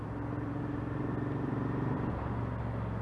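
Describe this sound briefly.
Royal Enfield Interceptor 650's parallel-twin engine running under way, with wind noise on the microphone.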